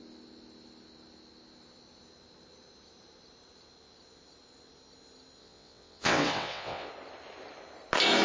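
A single 5.56 AR-15 rifle shot from a 16-inch, 1-in-9 twist Rock River Arms barrel firing a 77-grain bullet, about five and a half seconds in. About two seconds later comes a louder sharp impact as the bullet strikes the hanging steel plate at 1,000 yards, and the plate rings on afterwards.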